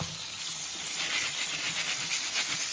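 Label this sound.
water tap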